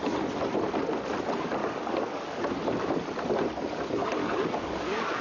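Water rushing and churning along a log flume channel around the moving ride boat, a loud, steady splashing.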